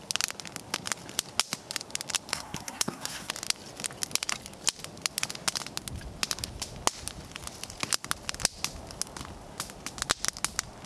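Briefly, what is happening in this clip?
Small split-wood campfire crackling steadily, with many sharp snaps and pops throughout.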